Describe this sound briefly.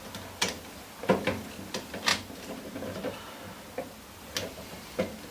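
Plastic wiring connectors clicking and rattling as they are pushed onto the terminal strips of a replacement boiler circuit board.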